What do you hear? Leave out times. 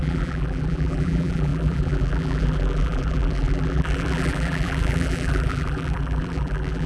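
Busy street traffic: a steady low engine rumble.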